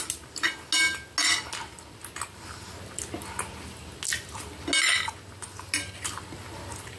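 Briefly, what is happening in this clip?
Fork and knife clinking and scraping against a plate in scattered bursts of sharp clicks while spaghetti is twirled and eaten, with chewing between. A low steady hum runs underneath.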